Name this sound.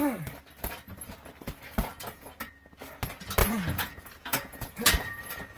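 punching bag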